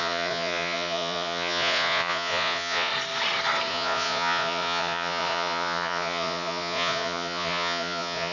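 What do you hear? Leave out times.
Vacuum cleaner running steadily in use, a constant motor whine under the rush of air, the airflow noise swelling and easing at times as it is worked.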